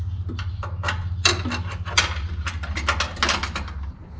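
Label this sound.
tool clicks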